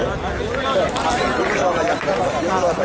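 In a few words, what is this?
people talking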